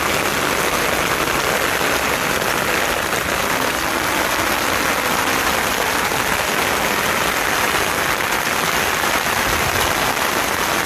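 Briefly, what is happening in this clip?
Steady rain falling on garden leaves, grass and ground: an even hiss of many droplets striking wet foliage.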